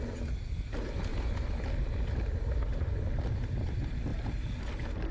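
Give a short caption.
Wind buffeting the microphone and the tyres of a YT Jeffsy 29 full-suspension mountain bike rolling fast over a dry, hard-packed dirt trail, with a continual clatter from the bike over small bumps.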